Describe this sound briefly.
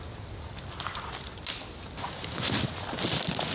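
A few scattered clicks and rustles.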